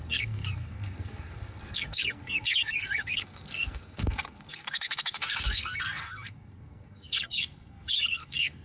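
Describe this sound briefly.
A flock of budgerigars chirping and warbling, many short overlapping chirps and squawks running on without a break.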